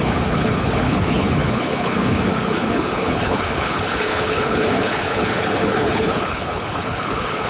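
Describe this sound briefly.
Motorcycle engine running while riding, its note rising and easing with the throttle, with wind rushing over the microphone.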